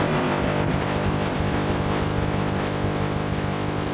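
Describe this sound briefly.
RC airplane's motor and propeller running steadily with heavy wind rush on the onboard camera's microphone: a loud, dense rushing noise with a steady low drone.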